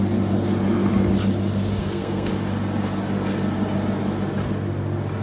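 Powered wheelchair's electric drive motors humming steadily as it moves, with a few faint light knocks.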